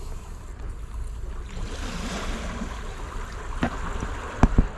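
Wind rumbling on the microphone over the wash of the sea against rocks, with a few sharp knocks near the end, the loudest two close together.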